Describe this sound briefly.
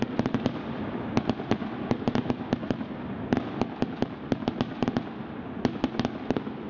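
Aerial firework shells bursting in a dense, continuous barrage: many sharp bangs and cracks in quick succession over a steady rumble.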